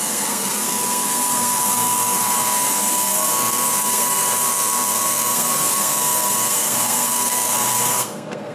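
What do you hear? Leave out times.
Ultrasonic wash tank of a Branson Benchmark aqueous cleaning system with its sonics running: a loud, steady high-pitched hiss with a few steady whining tones from cavitation in the water.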